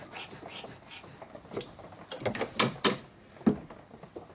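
Drummond Mk2 hand shaper's bed being lowered with its crank handle, giving a steady run of light clicks about three a second. About two and a half seconds in come a few sharp metal clacks and a thump as the ram is worked and still hits.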